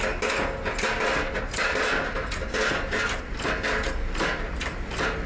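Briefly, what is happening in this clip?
Hammer blows on a steel pipe driver, seating the wheel hub into the new wheel bearing in the steering knuckle: a few scattered strikes.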